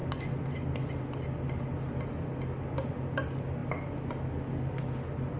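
Wooden spatula scraping creamy filling out of a metal pan into a glass baking dish: faint, scattered clicks and taps over a steady low hum.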